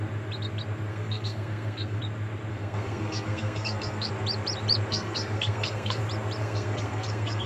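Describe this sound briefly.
Newly hatched chicks peeping.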